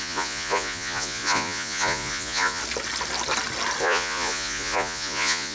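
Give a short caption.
Potato masher working through a pot of mashed potatoes, squishing, with irregular sharp clicks and knocks against the pot. Underneath is a steady sizzle of chicken fried steaks frying in oil.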